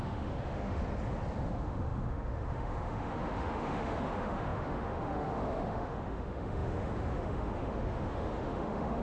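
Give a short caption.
Road noise of a car driving through wet, slushy city streets, heard from a camera mounted outside the car: a steady rush of tyres and wind.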